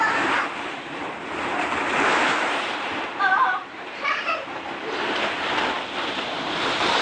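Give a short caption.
Plastic balls in a ball pit rustling and clattering as children move through them, a steady wash of noise that swells and falls. A few short, high child's calls break through it.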